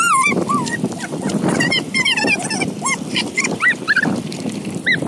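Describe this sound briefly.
Puppies whining and squealing in a rapid run of short, high-pitched calls, over the steady hiss of splash-pad sprinkler jets.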